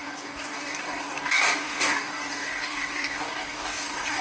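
Sliced onions sizzling in hot oil in an aluminium pressure cooker as they are stirred with a wooden spatula, with a sharp metallic clink about one and a half seconds in and a lighter one just after. A steady low hum runs underneath.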